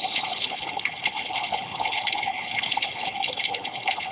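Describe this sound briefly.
Scuba breathing heard underwater.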